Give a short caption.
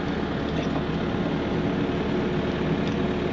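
An engine idling steadily, with a few short metallic clinks of a steel chain and shackle being worked against concrete mooring blocks.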